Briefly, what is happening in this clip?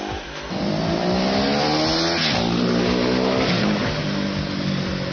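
Ducati Hyperstrada 821's 821 cc twin-cylinder engine revving hard as the bike rides past, its pitch rising and falling several times.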